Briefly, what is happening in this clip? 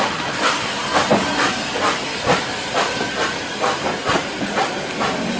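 Hunslet Austerity 0-6-0ST saddle-tank steam locomotive hauling its train at about 5 mph, heard from a carriage window: a steady hiss of steam with many small knocks and clanks.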